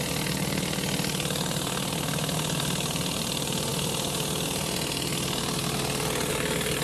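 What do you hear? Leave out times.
Pressure washer engine running steadily while a rotary surface cleaner sprays high-pressure water onto concrete, a constant hiss of water over the engine's hum.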